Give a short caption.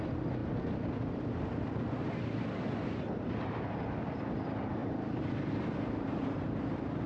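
A 2021 Yamaha XT250's single-cylinder engine running at a steady cruise, under heavy wind rushing over the camera's built-in microphone. The engine's pitch shifts slightly a few times.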